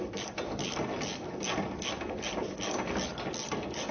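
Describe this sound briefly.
Hand ratchet wrench clicking in a steady, rapid run of sharp clicks as it is swung back and forth, running a bumper-bracket bolt in by hand.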